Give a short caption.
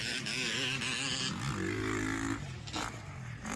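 A GasGas 350 MCF motocross bike's single-cylinder four-stroke engine being ridden hard around a dirt track, revs rising and falling with the throttle and gear changes.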